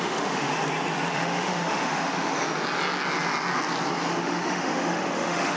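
A pack of speedway race cars on a dirt oval, their engines running hard together in a loud, steady, unbroken din.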